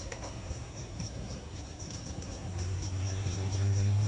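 Cricket chirping steadily, about two to three high chirps a second. From about two and a half seconds in, a low steady hum grows louder beneath it.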